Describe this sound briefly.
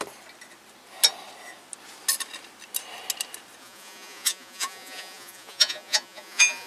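Irregular metallic clicks and clinks of hand tools and brake hardware being handled, several ringing briefly.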